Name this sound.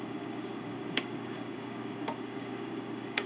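relay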